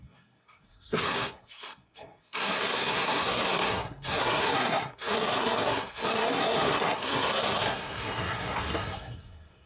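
Cordless drill driving a reciprocating-saw adapter head, cutting into a wooden post. Two short bursts first, then steady cutting in runs broken by brief pauses about once a second, trailing off near the end.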